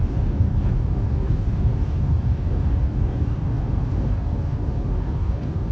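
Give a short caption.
A car driving slowly, heard from inside the cabin: a steady low rumble of engine and tyre noise on the road.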